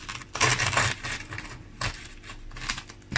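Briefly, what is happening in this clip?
Dragon stone (Ohko rock) pieces being moved and pressed into sand by hand: gritty scraping and crunching in irregular bursts, with a few sharp clicks of stone.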